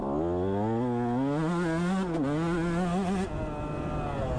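2019 KTM 150 SX's single-cylinder two-stroke engine accelerating hard, its pitch climbing for the first second and a half, dipping briefly about two seconds in, then holding high. About three and a half seconds in the throttle is shut off and the engine drops to a lower, quieter note.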